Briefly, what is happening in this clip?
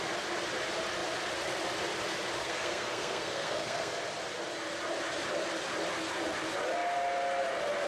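O-gauge model train running on three-rail track, a steady rushing noise of wheels and motors.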